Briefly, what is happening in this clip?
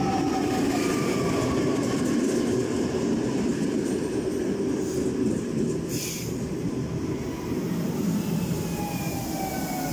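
Newag Impuls 45WE electric multiple unit passing close along the platform: a steady rumble of wheels on the rails, with thin whines that fall slowly in pitch.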